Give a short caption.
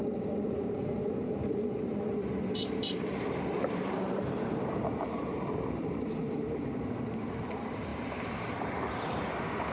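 Steady road and wind rumble from riding a two-wheeler along a concrete road.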